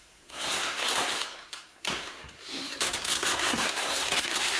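Crumpled brown kraft packing paper crinkling and rustling as a hand rummages through it in a cardboard box. It starts about half a second in, pauses briefly near two seconds, and is louder and continuous from about three seconds in.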